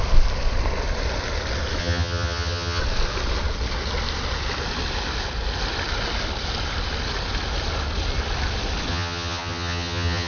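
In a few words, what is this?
water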